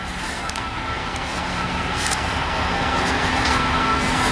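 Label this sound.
reversing alarm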